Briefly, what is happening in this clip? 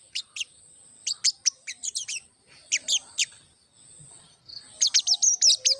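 Olive-backed sunbird (sogon) singing: bursts of rapid, high 'cuit cuit' chirps, with short pauses between bursts.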